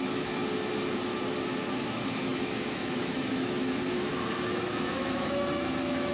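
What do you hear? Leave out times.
A TRA E1000 push-pull Tze-Chiang Limited Express pulling out of the station: a steady hiss of running gear under several whining tones.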